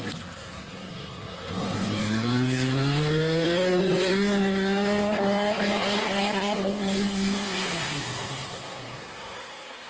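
Small sedan's engine revving hard as the car ploughs through deep water, with water churning and splashing around it. The engine note climbs over a couple of seconds, holds high, then falls away and cuts out near the end.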